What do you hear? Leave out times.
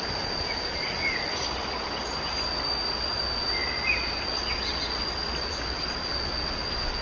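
Countryside ambience: a steady high insect drone under a light hiss.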